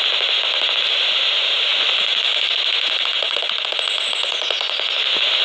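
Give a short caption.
Magenta Bat5 heterodyne bat detector output: a steady hiss broken by bursts of rapid clicks as passing bats' echolocation calls are brought down into hearing.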